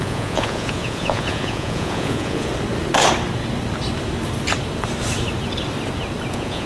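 A few sharp clicks over a steady hiss, the loudest about three seconds in, with faint bird chirps.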